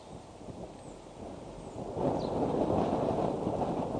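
Wind buffeting an outdoor nest-camera microphone, a low rough rumble that gusts much louder about two seconds in.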